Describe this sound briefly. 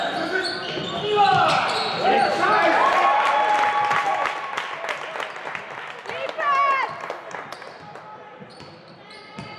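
Basketball game on a hardwood gym court: the ball bouncing, sneakers squeaking, and players and the bench shouting, echoing in the hall.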